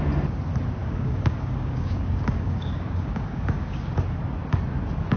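A basketball being dribbled on an outdoor hard court: about six sharp bounces at uneven spacing, coming quicker toward the end, over a steady low background rumble.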